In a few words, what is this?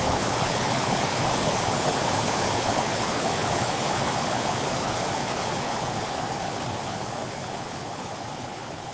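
floodwater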